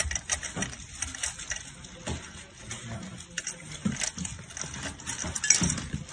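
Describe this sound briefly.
Irregular sharp clicks and light metallic rattles as the stamped metal bracket and small screws of a Mercedes-Benz touchpad unit are worked with a screwdriver and handled while the unit is taken apart.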